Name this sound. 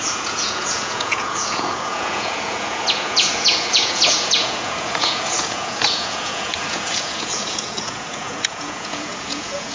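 bird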